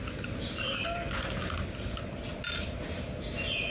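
Birds chirping in short high calls, over the light scrape and clicks of a silicone spatula stirring coffee mixture in a small glass bowl. A sharp click about two and a half seconds in is the loudest sound.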